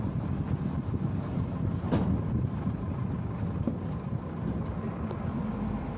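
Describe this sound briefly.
Steady engine and road noise of a truck driving, heard from on board the moving vehicle.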